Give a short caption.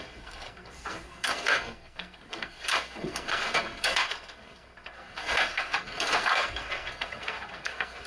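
Stiga table hockey game in play: plastic player rods sliding and twisting, with the figures and puck clacking against each other and the boards in irregular bursts.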